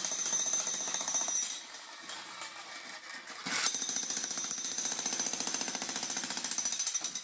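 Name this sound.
jackhammer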